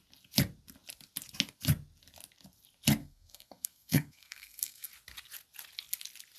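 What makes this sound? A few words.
slime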